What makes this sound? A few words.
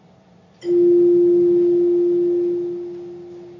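chime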